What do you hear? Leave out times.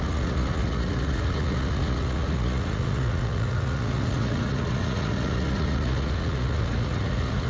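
Briggs & Stratton Animal single-cylinder four-stroke engine of a dirt champ kart running at speed on a practice lap, heard from on board.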